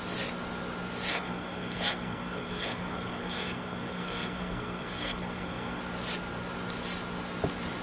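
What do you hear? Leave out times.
Needle file rasping on the tip rail of a metal Dukoff D9 saxophone mouthpiece, thinning the rail from the outside.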